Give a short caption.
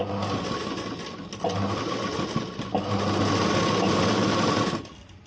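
Sewing machine stitching through fabric.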